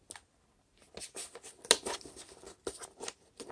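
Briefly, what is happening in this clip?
Shipping label being worked off a cardboard box by hand: irregular short ripping, scraping and crinkling sounds with brief pauses between them.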